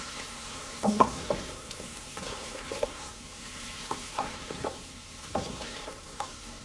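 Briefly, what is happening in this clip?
Spatula stirring and scraping chicken and vegetables around a skillet, with irregular soft taps and scrapes against the pan over a faint, steady sizzle from the still-hot food.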